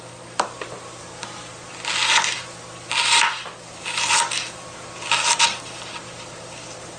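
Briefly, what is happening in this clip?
A small knife cutting cherry tomato and raw chicken breast on a miniature wooden cutting board: irregular short slicing strokes and taps of the blade on the board, coming in clusters.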